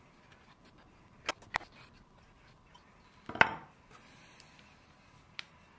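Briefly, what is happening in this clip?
Small metal hinge and hand tools handled against a wooden chest.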